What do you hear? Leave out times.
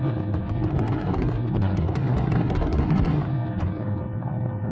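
Fireworks finale barrage (traca): a loud, dense, continuous din of firecracker and shell bangs.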